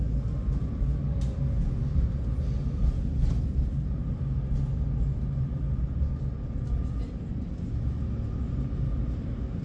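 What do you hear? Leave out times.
A tram running on street track, heard from inside: a steady low rumble from the wheels on the rails, with a faint high whine and a few brief clicks and knocks.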